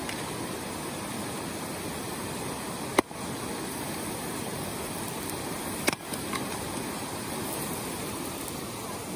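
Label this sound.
axe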